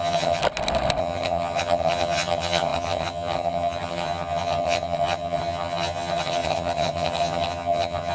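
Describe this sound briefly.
Steady riding noise from a bicycle rolling over a sandy, grassy dirt track, picked up by a camera mounted on the bike: a constant rumble with a steady mid-pitched hum throughout and a few small knocks from the bumps.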